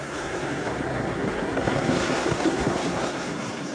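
Outboard motor running at idle under the rush of river water, with two sharp clicks at the very start. Through the second half a hooked king salmon splashes and thrashes at the surface beside the boat.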